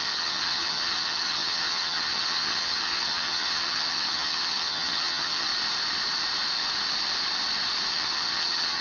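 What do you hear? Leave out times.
Lego vibrating-lever engine with opposed double-acting pistons running on vacuum suction: a loud, steady, high-pitched rush of air through its valves, close to a whistle. It runs smoothly without knocking, its broken piston having been fixed.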